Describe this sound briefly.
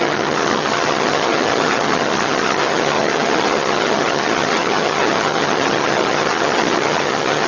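Mountain stream rushing over boulders in small cascades of white water: a loud, steady, even rush with no change.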